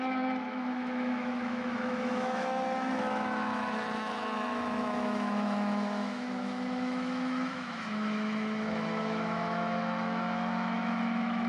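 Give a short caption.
1300 cc four-cylinder Lada and Samara touring cars racing on a wet track. The engines run at high revs, their pitch climbing through the gears and dropping at each shift several times, over a hiss of tyre spray.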